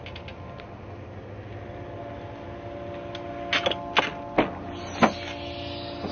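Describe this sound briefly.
A steady background hum.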